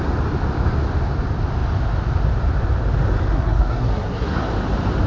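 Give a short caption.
Ocean surf washing onto a rocky shore, with wind rumbling on the microphone.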